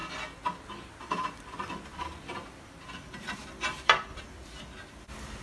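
Ceramic tile being set on a stair tread: irregular scraping, rubbing and clinking of tile against the tread, with a sharp knock a little under four seconds in.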